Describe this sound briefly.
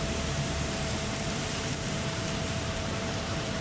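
Apple slices sizzling in melted, caramelising sugar in a frying pan, a steady hiss throughout.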